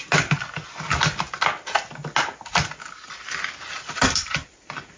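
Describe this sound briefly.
Packaging being handled: cardboard sliding and rubbing as the box is opened.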